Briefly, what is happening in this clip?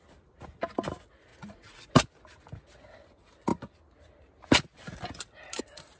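Irregular sharp knocks and clatter of objects being handled.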